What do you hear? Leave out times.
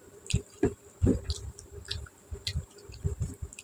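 Close-up eating by hand: soft clicks and wet squishes of fingers mixing rice and chicken curry, chewing and lip smacks.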